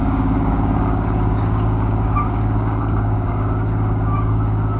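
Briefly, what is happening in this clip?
Large farm tractor's diesel engine idling steadily.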